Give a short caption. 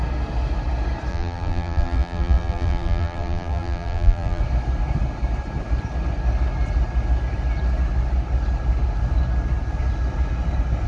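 TEP70BS diesel passenger locomotive pulling away with its train: a steady, deep rumble from the 16-cylinder diesel working under load.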